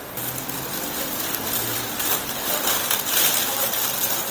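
Plastic bag of dry rice vermicelli crinkling and rustling as it is handled, a dense, irregular crackle that starts about half a second in.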